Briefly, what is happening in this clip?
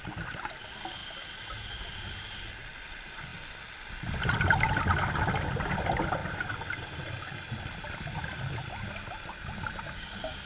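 Scuba diver breathing through a regulator in a slow cycle.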